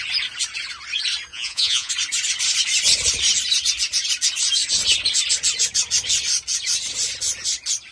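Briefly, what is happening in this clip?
A flock of budgerigars chattering and warbling, a dense run of fast chirps.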